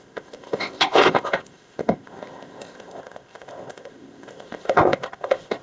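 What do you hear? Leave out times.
Small metal parts of an IZIS tubular lock clicking and tapping as it is handled and worked with a steel tool during reassembly.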